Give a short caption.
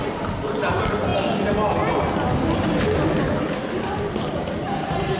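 Floorball play in a large sports hall: players and coaches shouting and calling, with the clack of sticks and the plastic ball and footfalls on the court.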